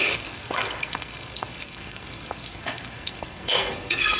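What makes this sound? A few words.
frying pan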